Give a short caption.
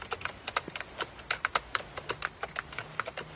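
Fast, irregular typing on a computer keyboard: a steady patter of key clicks, with a faint steady low hum underneath.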